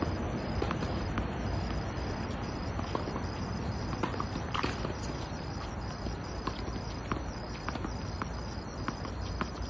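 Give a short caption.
Crickets chirring in a steady, even pulse, with scattered sharp taps from a tennis ball bouncing on the hard court and footsteps.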